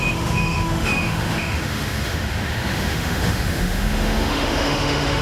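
Heavy vehicle's engine running, with its reversing alarm giving four high beeps about two a second before it stops; a little past halfway the engine rises in pitch.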